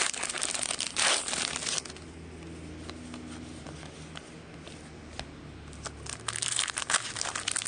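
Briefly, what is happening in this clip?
Plastic crinkling as trading cards and their clear plastic sleeve and wrapper are handled, in two spells.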